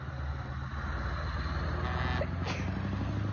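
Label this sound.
truck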